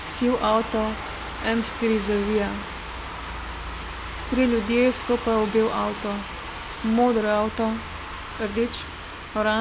writing reading window, Karl Liebknecht Straße, Berlin, Germany - may 19 2013, 10:41